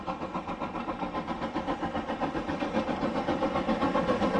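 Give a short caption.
Steam locomotive hauling a passenger train, its rhythmic exhaust beats growing steadily louder as it approaches.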